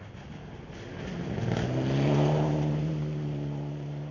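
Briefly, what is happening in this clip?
Rally car engine going past at speed.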